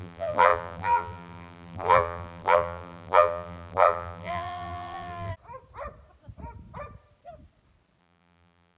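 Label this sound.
dog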